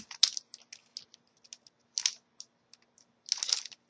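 A small packet of scrapbooking brads being handled and turned over in the hands: scattered light clicks and crinkles of the packaging, with a longer rustle about two seconds in and another near the end.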